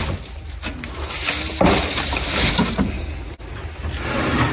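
Rustling and scraping of junk and debris being rummaged through by gloved hands, with one sharp clack about two seconds in.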